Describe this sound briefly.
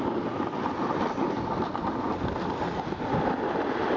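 Snowboard sliding and scraping over packed groomed snow, with wind rushing over the microphone while riding downhill: a steady rushing noise.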